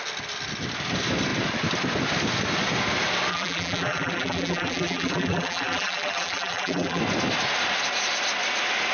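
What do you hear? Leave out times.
Tomcar off-road vehicle driving on a paved road, heard from on board.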